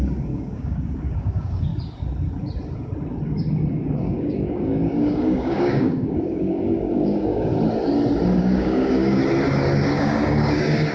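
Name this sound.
vehicle engine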